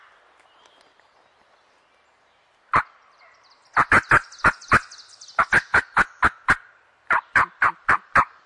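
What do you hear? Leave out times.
Wild turkey yelping.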